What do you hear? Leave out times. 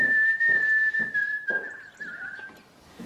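A person whistling a slow tune, holding long notes and sliding up into new ones between short phrases. There are light clinks of a spoon on dishes.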